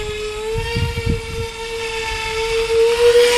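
Homemade 3D-printed bicopter's two electric motors and propellers whining steadily, the pitch rising slightly as the throttle comes up, with a swelling rush of prop wash near the end as it flies low and close. A few low rumbles come about half a second in.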